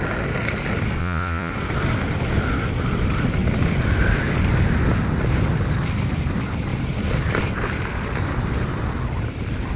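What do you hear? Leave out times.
Wind rushing over the microphone while skis hiss and scrape over packed, groomed snow on a fast downhill run.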